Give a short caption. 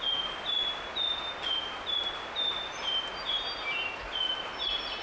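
Northern nightingale-wren (Microcerculus philomela) singing: a series of single, pure whistled notes at random, wandering pitches.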